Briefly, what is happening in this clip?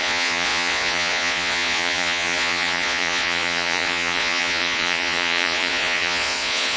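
Band sawmill running steadily, its blade cutting through a teak log with a bright, steady sawing noise over the machine's drone.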